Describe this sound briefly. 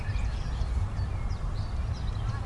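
Outdoor ambience on a windy hillside: a steady low rumble of wind on the microphone.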